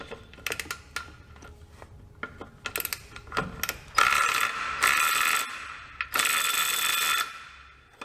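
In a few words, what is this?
cordless ratchet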